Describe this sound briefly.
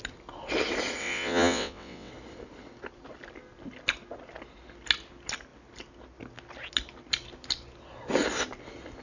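Close-miked mukbang eating sounds: a person chewing braised pork belly and rice, with many short sharp mouth clicks and a few longer, louder stretches of chewing.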